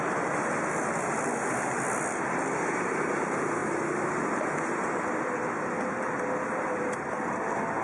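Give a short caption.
Loud, steady wind noise buffeting the microphone of a bicycle-mounted camera while riding, with city road traffic underneath.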